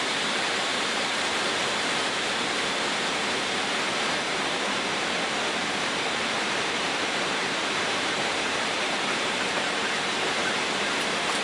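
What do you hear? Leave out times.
Steady, even rushing noise inside an Airbus A320 cockpit as the airliner taxis slowly in to the gate.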